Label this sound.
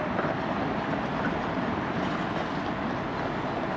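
tram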